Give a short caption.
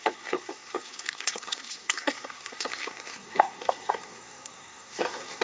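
Wet squelching and splatting of thick papaya paste being poured and rubbed by hand over a raw whole goat carcass on a steel tray, as a run of irregular short splats and clicks.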